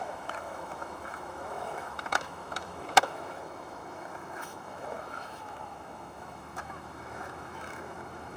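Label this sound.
skateboard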